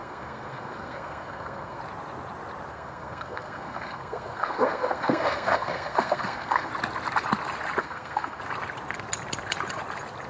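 A dog swimming in a shallow river, then splashing through the water as it wades out, a run of uneven splashes starting about four and a half seconds in and easing off near the end.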